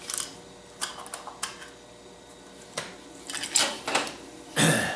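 Light clicks and rattles of a small container of detent pins and springs being handled, then a louder knock near the end as it is set down on the table.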